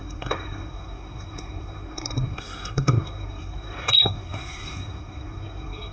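Soldering station's buzzer giving one short, high beep about four seconds in, as the rotary encoder's push-button confirms a menu choice, with a few faint clicks of the encoder knob and a faint steady hum underneath.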